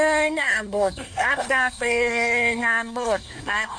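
A person singing unaccompanied: slow, long held notes, each sliding down in pitch at its end, with a brief broken phrase in between.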